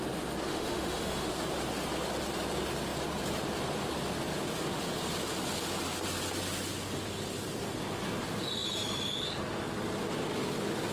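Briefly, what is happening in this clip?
Floodwater hissing and spraying against the underside and wheel arches of a 1993 Vauxhall Astra 1.4i petrol as it drives through a flooded road, heard from inside the cabin, with the engine's low hum underneath.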